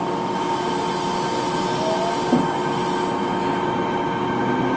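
Fukuoka City Subway 1000N series train heard from inside the car while running: steady rumbling ride noise with several steady whining tones from the running gear, and a short rising tone about two seconds in.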